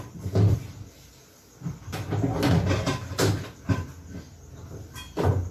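Irregular thuds and plastic clacks as wet laundry and lids are handled at a twin-tub washing machine, the loudest knock about half a second in.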